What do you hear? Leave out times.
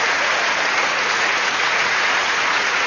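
A large audience applauding, a dense, steady clapping that holds its level throughout.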